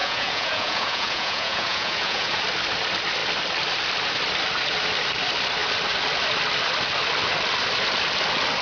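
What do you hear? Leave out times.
Shallow rocky stream running: a steady rush of water flowing over stones.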